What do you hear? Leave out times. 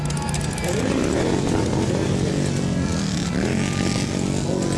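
Motorcycle engine running steadily, with indistinct voices talking over it.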